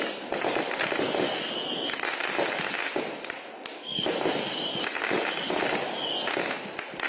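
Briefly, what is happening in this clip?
Consumer-grade aerial repeater fireworks firing in a rapid, nearly continuous barrage of launches, bursts and crackling, with short high whistling tones now and then.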